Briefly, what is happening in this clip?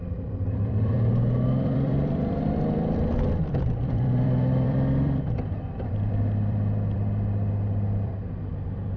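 Honda GL1800 Goldwing's flat-six engine running under way on the road, heard from the rider's helmet. It holds a steady note for most of the time.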